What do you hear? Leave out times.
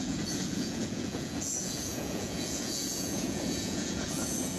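Mixed freight cars of a BNSF manifest train rolling past: a steady rumble of steel wheels on the rails.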